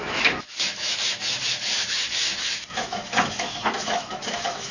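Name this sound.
can stirring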